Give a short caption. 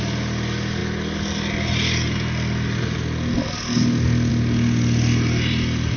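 Small petrol engine of a vibrating plate compactor running steadily as the plate works over gravel.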